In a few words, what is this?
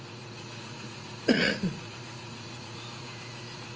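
cough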